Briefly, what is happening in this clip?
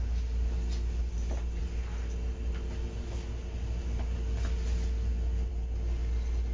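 Running sound of a Hankyu 9300 series electric train (Toyo IGBT-VVVF inverter control): a loud, steady low rumble with a steady motor hum and sharp clicks of the wheels over rail joints.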